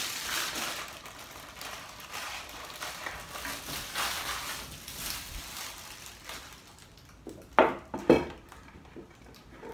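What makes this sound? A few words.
lampshade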